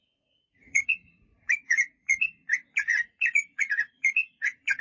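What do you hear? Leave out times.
Yellow-vented bulbul singing.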